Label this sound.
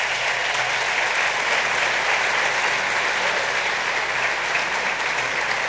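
applause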